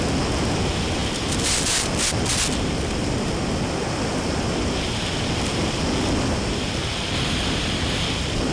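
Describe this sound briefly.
Mini Skywalker RC plane in flight, heard through its onboard FPV camera: a steady loud rush of airflow and the electric pusher motor and propeller. Short crackles of radio interference come a few times.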